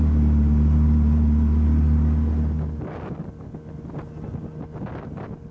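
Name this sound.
boat motor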